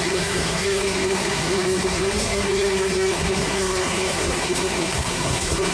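Electric countertop blender running at high speed, blending a coconut smoothie. The motor comes on just at the start and runs with a steady whine.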